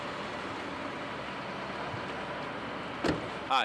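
A car door shutting once, a single sharp knock a little over three seconds in, over a steady outdoor hiss.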